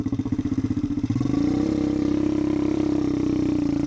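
Kayo pit bike's engine running at low revs with an uneven beat, then opening up about a second in and pulling at a steady, higher note. The exhaust is apparently a straight-through pipe.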